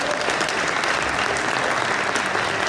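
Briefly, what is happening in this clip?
Audience applauding.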